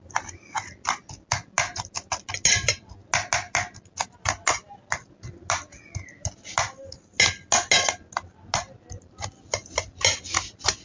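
A knife chopping cooked potato-and-capsicum curry on a stainless steel plate: sharp metal taps of the blade against the plate, irregular, several a second.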